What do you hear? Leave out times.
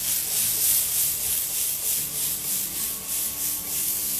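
Chopped onion and pepper sizzling in oil in a pan, the sizzle swelling and pulsing as it is stirred.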